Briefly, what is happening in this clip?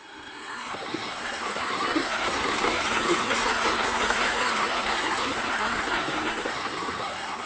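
Water pouring steadily from a pool waterfall.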